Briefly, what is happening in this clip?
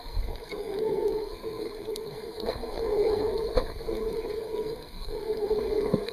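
Muffled underwater noise picked up through the sealed housing of a Kodak PlaySport waterproof camera.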